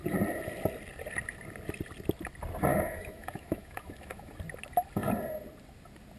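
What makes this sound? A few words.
underwater water noise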